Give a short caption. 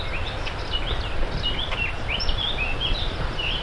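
Small songbirds singing, a rapid string of short chirping notes, over a steady low rumble.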